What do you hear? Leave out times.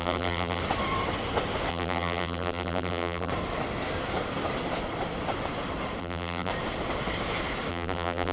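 CSX mixed freight train passing.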